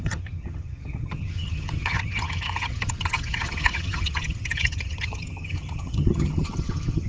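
Water being poured, a fast irregular trickling and splashing, with a few sharp clicks of handling at the start.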